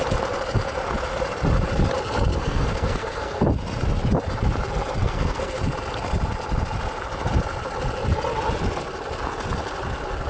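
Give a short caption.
Electric dirt bike riding on a trail: a thin motor whine that rises and falls with the throttle under heavy wind buffeting on the microphone, with a few sharp knocks from the bike over rough ground.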